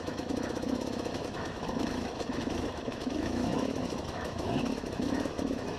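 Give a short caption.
KTM enduro motorcycle engine revving up and down as the throttle opens and closes over rough rocky trail.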